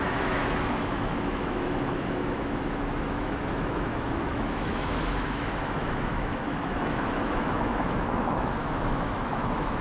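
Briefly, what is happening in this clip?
Car driving on city streets: steady road and engine noise with a low hum underneath, swelling and fading several times as other vehicles pass.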